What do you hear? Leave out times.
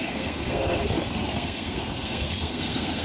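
Alstom TFS low-floor electric tram passing close by on street track: a steady rolling rumble and hiss of wheels on rail.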